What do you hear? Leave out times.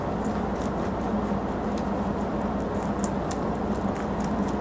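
Pet rabbit chewing kale: quick runs of small crisp crunching clicks, denser at some moments and sparser at others, over a steady low hum.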